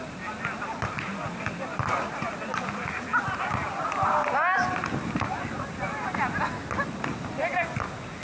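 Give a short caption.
Beach volleyball being played: sharp slaps of hands and arms on the ball at irregular intervals, with players' shouts and calls in between.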